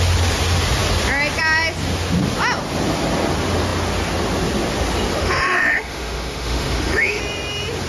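High-pressure car wash wand spraying water over a car: a steady hiss with a low hum underneath. It is broken about four times by short, high-pitched squealing sounds.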